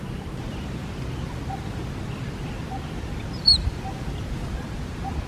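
A single short, high-pitched animal chirp about three and a half seconds in, over a faint steady outdoor background with soft repeated notes.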